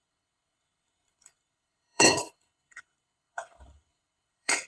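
A metal spoon clinking and knocking against a metal mixing bowl while stirring gram-flour batter: about five separate short clinks, the loudest about two seconds in.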